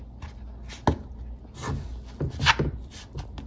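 A metal spoon scraping and tapping against a nonstick frying pan in irregular strokes as a warm sesame-and-jaggery mixture is broken into small lumps. The sharpest clicks come about a second and two and a half seconds in.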